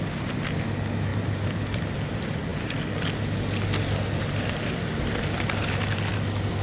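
Thin sheets of jullaj (filo-type) pastry crinkling and crackling as gloved hands lift and crumple them, in many small irregular ticks over a steady low hum.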